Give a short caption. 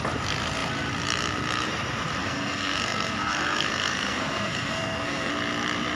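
Moving train heard from an open carriage window: a steady rumble with wind noise.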